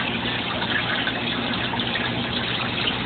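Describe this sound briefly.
Steady trickling and splashing of circulating aquarium water, with a faint low hum underneath.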